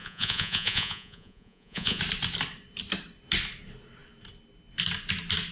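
Computer keyboard typing in three short, quick bursts of keystrokes, with a single louder key press between the second and third bursts.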